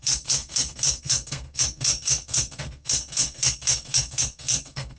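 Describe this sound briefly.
Smith-Corona Galaxie Deluxe manual typewriter being typed on fast, a quick steady run of crisp keystroke and typebar clacks.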